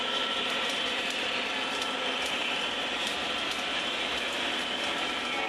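O scale model freight train rolling past: a steady rumble of wheels on track with light clicking at the rail joints, mixed with the diesel sound from the Lionel Legacy locomotives' sound system. A new held, horn-like tone comes in about five and a half seconds in.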